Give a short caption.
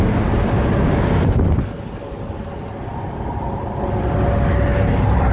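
In-cab engine and road noise of a 1990 Toyota Hiace truck at highway speed, its 1.8-litre 2Y four-cylinder petrol engine running steadily under a faint steady whine.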